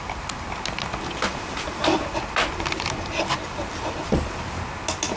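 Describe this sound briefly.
Scattered sharp clicks and taps of a computer mouse and keyboard, irregular.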